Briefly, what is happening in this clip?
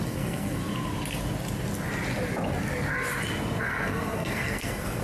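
Close-up eating sounds of a man chewing a mouthful of fish curry and working the food with his fingers on a steel plate.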